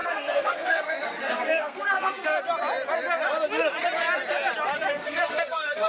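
Several men talking over one another: a lively, continuous chatter of voices.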